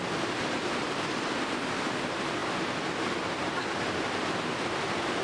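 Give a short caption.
Whitewater torrent cascading through a narrow rock gorge: a steady, loud rush of falling and churning water.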